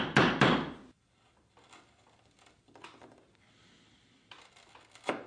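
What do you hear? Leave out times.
Mallet striking a woodworking chisel, chopping a rabbet in wood.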